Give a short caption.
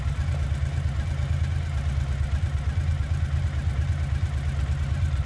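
Suzuki motorcycle engine idling steadily, a continuous low rumble with fast even pulsing.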